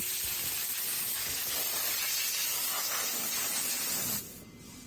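Steady, loud hiss of rushing air that drops away sharply about four and a half seconds in.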